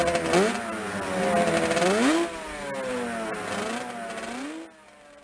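Motorcycle engine revving in three blips, the pitch rising and falling with each one, then fading out near the end.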